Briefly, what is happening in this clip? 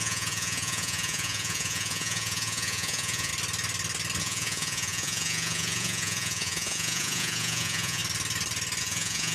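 A small fishing boat's engine running steadily, an even drone with no change in speed.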